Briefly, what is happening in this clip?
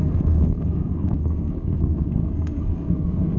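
Mountain bike rolling fast over a gravel track: a steady low rumble of tyres and frame vibration mixed with wind buffeting the camera's microphone.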